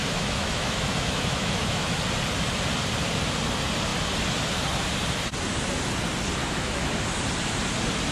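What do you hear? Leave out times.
Shihfen Waterfall's broad curtain of water pouring into its plunge pool.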